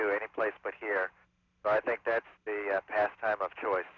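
Speech over a radio link, the voice thin and cut off above the middle of the range.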